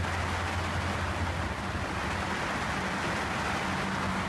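Steady rain falling on a sailboat's cockpit enclosure, an even hiss with a low hum beneath it.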